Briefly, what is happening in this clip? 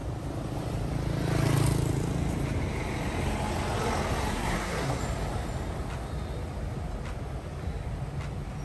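City street traffic: a large coach bus drives past.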